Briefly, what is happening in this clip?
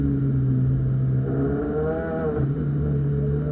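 Peugeot 206 1.6-litre cup car's engine under hard driving, heard from inside the car: it revs up through the gears and eases off again several times, with a few short knocks from the car.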